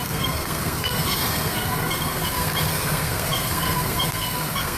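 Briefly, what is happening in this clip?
Bacon and beef patties sizzling on a charcoal grill, a steady hiss with a few faint crackles, over a low steady rumble.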